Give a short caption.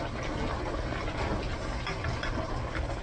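A spoon stirring cabbage in a steaming metal pot, with several light clicks of the spoon against the pot over a faint simmer. The cabbage is steaming in its own water.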